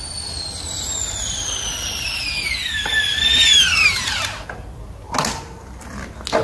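Road bike's rear freehub buzzing as it coasts, the whine falling steadily in pitch as the bike slows and dropping away about four and a half seconds in as it comes to a stop. Two short sharp clicks follow as the rider gets off.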